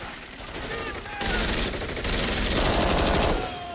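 Rapid automatic gunfire in long, dense bursts from several weapons at once, building to its heaviest volley just past the middle and easing near the end.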